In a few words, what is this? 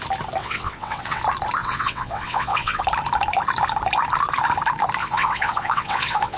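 water spout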